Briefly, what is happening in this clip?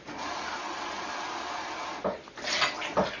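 Kitchen sink faucet running steadily as water is drawn to measure out a cup.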